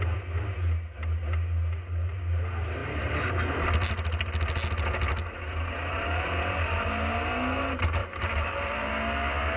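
Talbot Sunbeam rally car's all-steel Vauxhall 2.0-litre engine, heard from inside the cabin, pulling away hard from the stage start in first gear. The revs dip briefly about eight seconds in as the sequential gearbox shifts up to second, then climb again.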